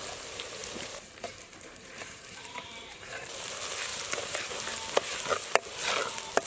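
Green chillies, shallots and garlic sizzling in hot gingelly oil in a clay pot, with a steady hiss. In the second half a wooden ladle stirs the mixture, adding a few sharp clicks and knocks.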